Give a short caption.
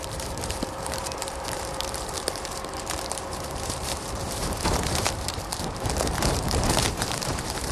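Blizzard wind buffeting the microphone in loud gusts, over the running of a diesel locomotive crawling through deep snow.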